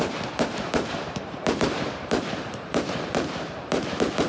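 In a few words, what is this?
fireworks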